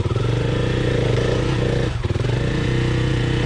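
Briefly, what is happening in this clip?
Dirt bike engine running hard, its revs rising and falling over and over as the throttle is worked.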